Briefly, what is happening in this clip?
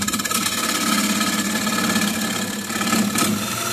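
Gouge cutting the inside of a walnut bowl spinning on a Record Power Coronet wood lathe: a steady scraping hiss of the tool shearing the wood over the lathe's running hum.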